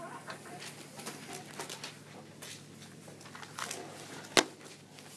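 Marker pen writing on a sheet: a string of small taps and scratches as letters are formed, over a steady low hum. Two sharp clicks, the loudest sounds, come a little after four and a half seconds and again just before the end.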